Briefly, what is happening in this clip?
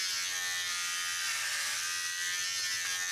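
Braun All-in-One Trimmer 3 (MGK3220) cordless clipper buzzing steadily as it cuts short hair on a head, its pitch wavering as the blades move over the scalp.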